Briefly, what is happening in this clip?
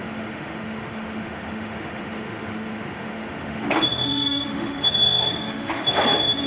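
Automated greenhouse table-transport machine with a steady low hum.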